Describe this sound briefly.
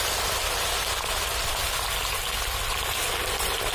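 Masala-coated ivy gourd pieces deep-frying in hot oil in an iron kadai: a dense sizzling hiss with scattered crackles that slowly fades as the oil settles.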